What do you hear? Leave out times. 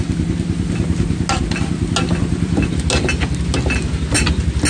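Cooked bitter eggplants being mashed in a metal pot with the bottom of a bottle.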